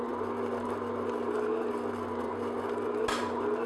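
Electric stand mixer running steadily on medium speed, its paddle attachment beating butter and cream cheese in a glass bowl. A single sharp knock comes about three seconds in.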